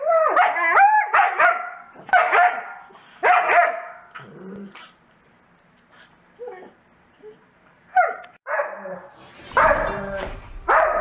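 Wolfdogs vocalizing playfully: wavering yowls that slide down and up in pitch, mixed with short barks and yips in a run of bursts, with a rougher, noisier burst about nine seconds in.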